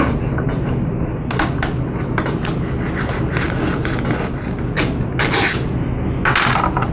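Scattered light clicks and scrapes of a screwdriver backing out the screws of a plastic air filter base, then the base being handled and lifted off.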